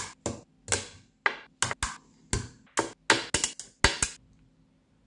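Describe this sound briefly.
Magnetic construction set of 5x25 mm rod magnets and 10 mm steel balls clicking and clacking as lattice panels are snapped together into a cube. Dozens of sharp clicks come in irregular bursts, with a few short pauses.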